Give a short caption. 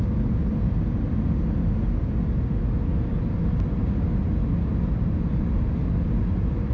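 Steady low rumble of cabin noise inside an Airbus A319, heard from a window seat over the wing as the jet descends on approach: engines and airflow.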